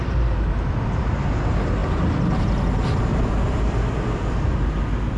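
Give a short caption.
A car driving past on a wet street.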